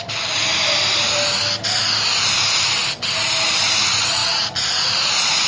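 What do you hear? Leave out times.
Aerosol can of clear lacquer spraying in a steady hiss.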